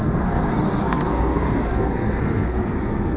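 Steady outdoor background noise, even throughout, with no distinct events.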